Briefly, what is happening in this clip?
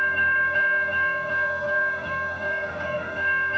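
Level crossing warning bell ringing over and over in an even, pulsing rhythm.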